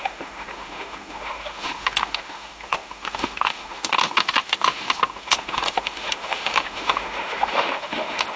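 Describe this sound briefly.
Soft, irregular water sounds.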